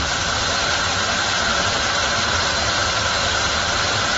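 Chopped mushrooms and pancetta simmering in a pan in a little added liquid: a steady, soft sizzle.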